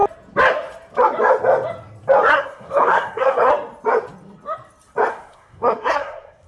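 A dog barking over and over, about a dozen loud barks roughly half a second apart, dying out shortly before the end.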